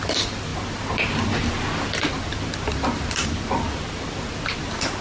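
Light, irregular plastic clicks and handling noise as small HIMI gouache jelly-cup pots are handled and their plastic lids pried off, about half a dozen sharp clicks spread over several seconds.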